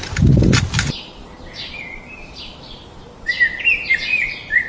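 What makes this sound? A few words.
birds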